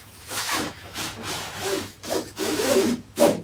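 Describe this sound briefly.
A heavy hardcover book being slid out of its cloth-covered slipcase: a faint series of short, irregular rubbing and scraping strokes.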